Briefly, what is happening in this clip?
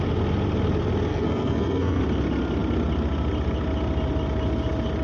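Massey Ferguson 240 tractor's three-cylinder diesel engine running steadily under load, driving a mustard thresher through its PTO shaft while the thresher churns and blows out chaff.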